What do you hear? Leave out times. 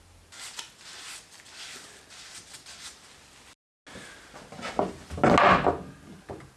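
Handling sounds from a wooden-handled drawknife on a plywood workbench. Faint rubbing comes first.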